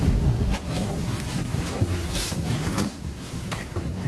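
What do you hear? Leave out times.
Courtroom microphone feed full of loud low rumble, knocks and handling noise, with faint, muffled voices underneath. This is the courtroom mics' sound fault.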